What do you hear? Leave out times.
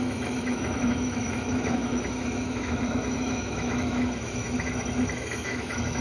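A horizontal milling machine's disc cutter cuts a tooth slot into a metal dog clutch blank, a steady mechanical cutting noise with a held pitched tone.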